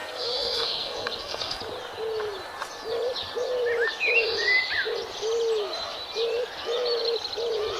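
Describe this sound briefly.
Birds chirping and singing.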